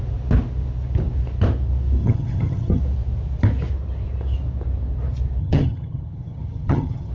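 Basketball hits: the ball striking the backboard and rim and bouncing on concrete, about half a dozen separate thuds a second or two apart, two close together near the end, over a steady low hum.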